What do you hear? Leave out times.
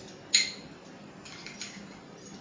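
Spoon clinking against a glass bowl while stirring a butter, cheese and cream mixture.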